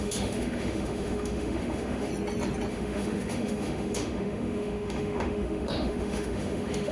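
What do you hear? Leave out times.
Wire whisk stirring thick cooked custard in a stainless steel pan, its wires clicking sharply against the metal a few times at irregular moments, over a low steady hum.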